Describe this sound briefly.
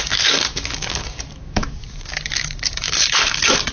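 Foil trading-card pack wrappers being torn open and crumpled by hand.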